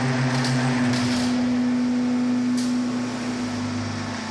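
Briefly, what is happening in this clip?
Concrete pipe machine running.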